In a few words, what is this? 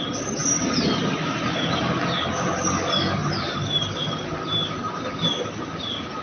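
bird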